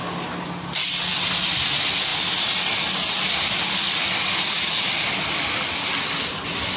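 Hand sprayer misting a liquid fertilizer solution onto plants: a steady hiss that starts abruptly about half a second in and holds even.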